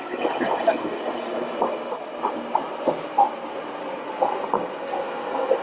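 London Underground Northern line train (1995 stock) running into the platform: a steady electric whine with several tones and irregular clicks and knocks.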